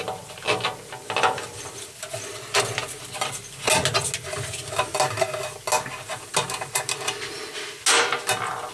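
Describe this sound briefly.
Sheet-metal access plate being worked loose and lifted out from the underside of an ironer: scattered metal clicks, rattles and scrapes.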